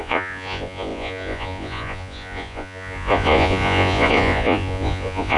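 Kitchen knife cutting into a raw tinda (round gourd): a run of short crisp cuts and scrapes as the cap is cut from the top, sparse at first and coming thicker from about halfway through.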